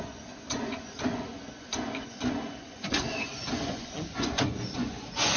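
Narrow-gauge saddle-tank steam locomotive Talyllyn moving slowly, its exhaust chuffing about one and a half times a second, with a longer hiss of steam near the end.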